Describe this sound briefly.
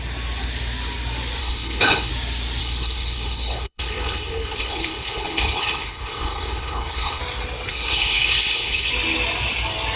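Chicken breasts frying in oil in a cast-iron skillet: a steady sizzle, with a few sharp knocks against the pan.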